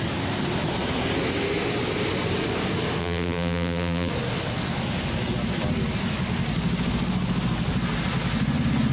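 Steady roar of an LPG gas ring burner under a pot of boiling soup, with a low engine-like hum growing louder in the last few seconds.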